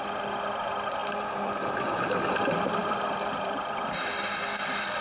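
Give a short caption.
A scuba diver's regulator exhaling.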